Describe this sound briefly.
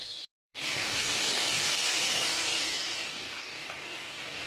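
Pots boiling and hissing on an electric stove.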